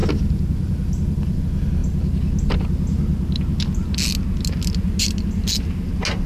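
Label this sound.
socket set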